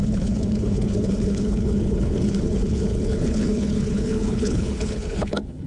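Steady rolling rumble of tyres on a crushed-gravel trail, with wind rushing over the microphone. It fades as the ride slows for a road crossing, and there is a sharp click near the end.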